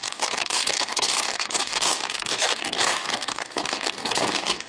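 Shiny foil trading-card wrapper being torn open and crinkled by hand: a dense, irregular crackling rustle that dies down just before the end.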